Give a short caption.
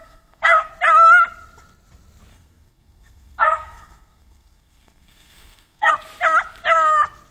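Beagle puppy giving tongue in a string of about a dozen short, high bays in uneven clusters, typical of a scent hound working a trail.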